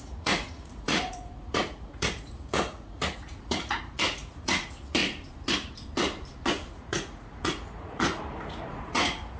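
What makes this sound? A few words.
ice chipping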